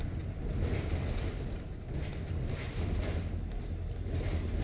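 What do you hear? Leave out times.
Inside a London double-decker bus on the move: a steady low rumble of engine and tyres with body rattles.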